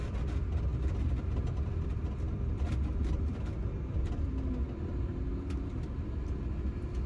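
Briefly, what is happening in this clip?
Prinoth Bison snowcat's diesel engine running steadily under load, heard from inside the cab as it pushes snow with its blade.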